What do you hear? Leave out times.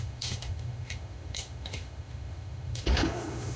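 Small, sharp metal clicks and scrapes of a brass lock core and a flat steel tool being handled together, scattered irregularly, as a small retaining part is worked off the back of an American Lock 1100 padlock core.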